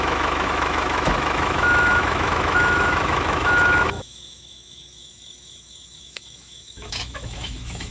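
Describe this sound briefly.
Small electric motor of a toy tractor running with a steady whir.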